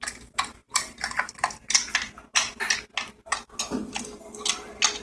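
Irregular light clicks and taps, two or three a second, from small plastic containers and utensils being handled while a slime mixture is made. A short rising voice-like sound comes about three and a half seconds in, followed by a faint steady hum.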